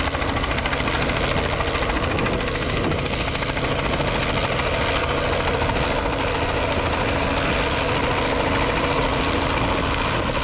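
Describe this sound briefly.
Robinson helicopter on a normal approach, coming in to a hover over the landing spot, its main rotor beating steadily over the running engine.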